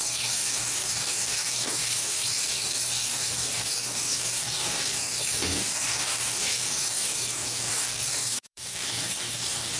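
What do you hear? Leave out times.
Chicken pieces shallow-frying in hot oil in a pan: a steady sizzle with a few louder pops and crackles.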